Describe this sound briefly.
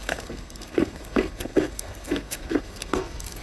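Crunching and chewing of a chunk of chalk.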